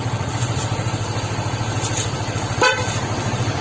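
Yamaha NMAX scooter's single-cylinder engine idling with a steady pulsing rumble, and one short horn beep nearly three seconds in.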